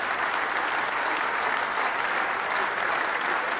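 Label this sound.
audience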